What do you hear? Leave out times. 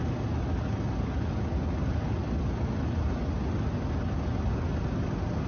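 Steady, unchanging background noise, a constant low hum with hiss, with no distinct knocks or rhythm.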